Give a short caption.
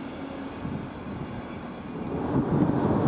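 Electric-hauled passenger train passing at speed: continuous rolling noise of wheels on rail.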